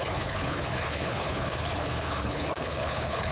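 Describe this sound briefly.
Large Liebherr crawler excavator's diesel engine running hard under load while demolishing concrete, a loud, steady, heavy rumble.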